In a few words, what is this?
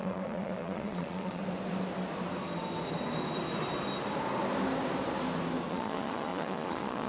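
traffic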